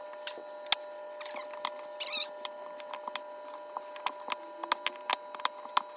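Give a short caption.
Puff pastry scraps being peeled off a floured worktop and pressed together by hand.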